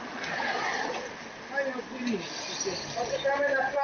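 Indistinct talking among a group of cyclists over a steady hiss of wind and riding noise, with a voice coming through more clearly near the end.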